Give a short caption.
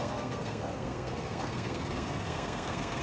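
Boat outboard engine running slowly at idle, a steady low hum, as a rigid inflatable boat moves at low speed; voices talk faintly over it.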